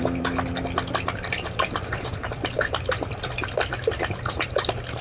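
A basenji licking and lapping wet food from a ceramic bowl: irregular wet smacks and tongue clicks, a few each second, as it cleans out the bowl.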